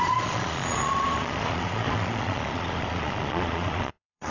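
A vehicle engine idling steadily, with two short high tones in the first second and a half and a couple of light clicks. The sound cuts off abruptly about four seconds in.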